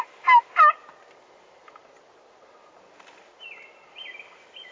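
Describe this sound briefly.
Turkey calling.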